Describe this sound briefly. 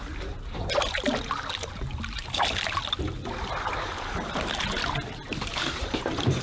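Water splashing and dripping as a landing net scoops a hooked snapper out of the sea beside a boat.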